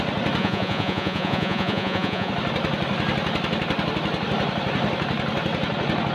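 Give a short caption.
Engine-driven sawmill running steadily while sawing a log.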